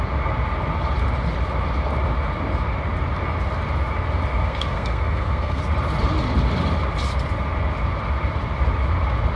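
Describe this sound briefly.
Steady rumble of a VIA Rail passenger train running at speed, heard from inside the coach: wheels rolling on the rails, with a few light clicks.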